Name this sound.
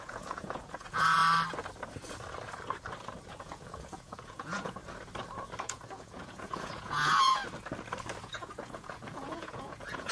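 goose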